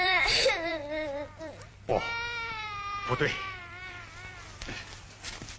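A long sung note ends about half a second in. A child then cries in wavering, broken wails that fade toward the end, over a steady low soundtrack hum.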